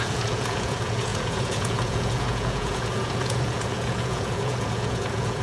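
Gentle, steady sizzling and bubbling from a nonstick pan of garlic, dried red chilies, soy sauce and brown sugar cooking over low heat, over a steady low hum.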